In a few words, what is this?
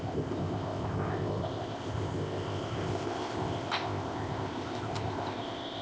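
engine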